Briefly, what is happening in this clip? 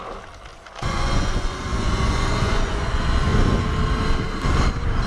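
Talaria Sting electric dirt bike being ridden.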